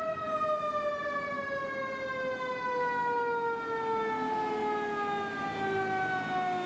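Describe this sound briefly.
Fire truck siren.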